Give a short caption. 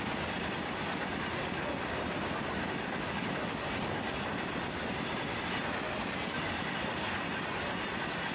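A long freight train of blue open-top steel wagons rolling past close by, its wheels clattering steadily over the rail joints.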